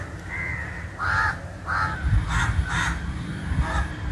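A crow cawing in a series of short calls, about two a second.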